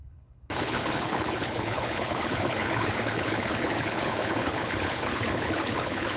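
Small woodland creek running full, a steady rush of water that starts abruptly about half a second in.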